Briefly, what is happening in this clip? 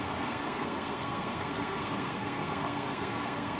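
Steady room hiss and hum with a few faint, short squeaks from a marker writing on a whiteboard.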